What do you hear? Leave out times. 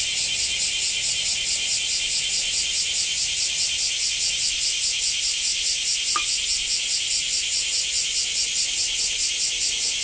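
Cicadas calling in chorus: a high, rasping drone.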